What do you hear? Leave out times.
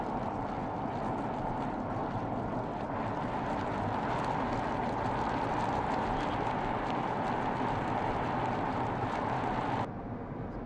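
Ford Mustang driving at speed: steady engine and road noise.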